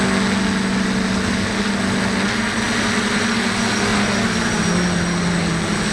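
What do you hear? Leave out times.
DJI F450 quadcopter's motors and propellers droning steadily, heard from the camera mounted on the craft itself.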